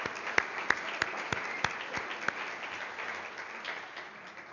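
Banquet audience applauding, with one louder set of regular claps about three a second standing out; the applause dies away over the last second or so.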